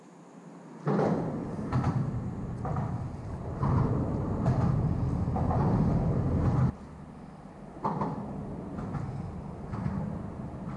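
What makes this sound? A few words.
microphone handling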